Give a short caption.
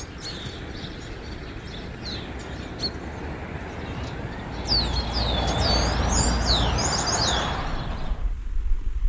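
Small birds chirping and singing over a steady outdoor background noise.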